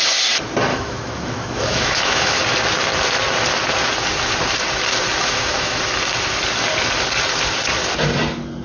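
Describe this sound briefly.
Food sizzling as it fries in a stainless steel pan, turned with metal tongs, with a few light clicks.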